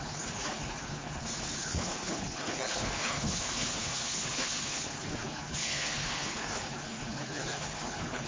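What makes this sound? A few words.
welding machine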